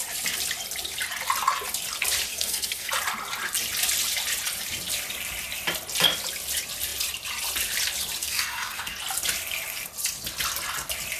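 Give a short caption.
Washing up at a stainless-steel kitchen sink.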